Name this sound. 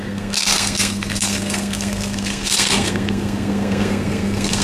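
hands on paper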